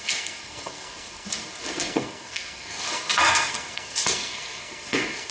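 A 1950s Lodge cast iron skillet being picked up and handled, giving a string of separate knocks and clanks, the loudest about halfway through with a short metallic ring.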